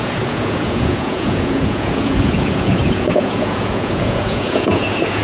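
Steady outdoor background hiss with a faint, steady high insect chirring. A few sharp taps cut through it: a quick double tap about three seconds in, and a louder single tap about four and a half seconds in.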